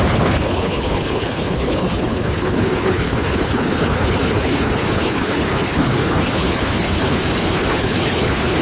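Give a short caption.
Swollen, fast-flowing river rushing over rocks, a steady rush of water.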